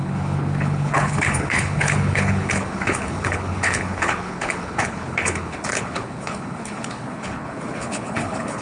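Footsteps climbing stairs, a quick, uneven run of clicks and taps, over a steady low hum that stops about five and a half seconds in.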